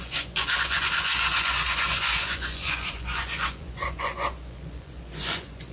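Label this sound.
hand rubbing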